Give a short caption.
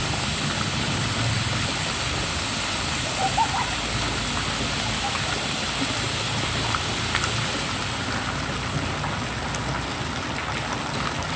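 Steady hiss of light rain falling on pool water and the surrounding deck.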